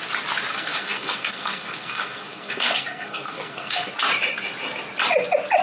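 Water running and splashing at a sink, with a few sharp knocks and a run of short, high squeaky sounds near the end.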